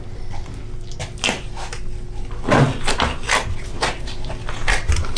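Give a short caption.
Aluminium foil tape and plastic sheeting being peeled away and crumpled by gloved hands: an irregular run of crackles and crinkles.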